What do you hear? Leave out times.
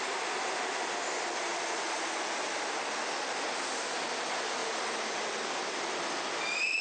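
New York City subway train running.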